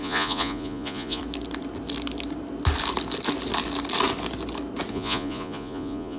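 Foil wrapper of a baseball card pack being torn open and crinkled by hand, with the loudest tears about two and a half and four seconds in.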